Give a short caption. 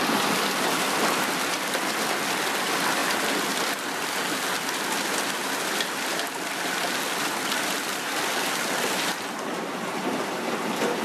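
Hailstorm: hailstones pelting clay roof tiles in a dense, steady clatter with many sharp individual hits.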